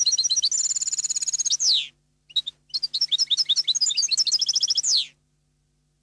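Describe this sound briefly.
European goldfinch singing: two long phrases of rapid, twittering high notes.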